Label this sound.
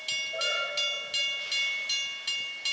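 crossing bell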